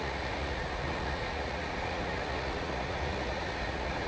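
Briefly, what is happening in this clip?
Passenger train running at speed, heard from inside the carriage: a steady rolling rumble and rush of the wheels on the track, with a faint steady high whine.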